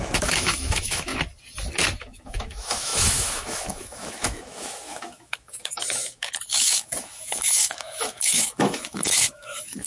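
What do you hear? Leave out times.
Irregular clicks, taps and rustles of small objects being handled close to a phone.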